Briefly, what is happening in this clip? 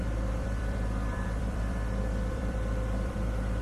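Kubota BX25D sub-compact tractor's three-cylinder diesel engine running steadily while the tractor pushes snow with a loader-mounted plow.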